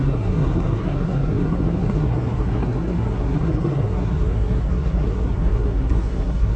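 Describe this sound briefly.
Helicopter in flight: a loud, steady drone of engine and rotor with an even hum.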